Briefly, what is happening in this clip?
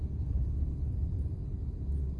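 Steady low rumble of a car driving on a paved road, tyre and engine noise heard from inside the cabin.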